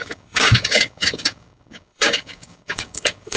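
Crinkling and clicking of a thin plastic-and-foil shield being peeled back by hand from a laptop LCD panel, in a few short, irregular crackles.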